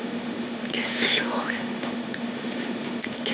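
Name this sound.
whispering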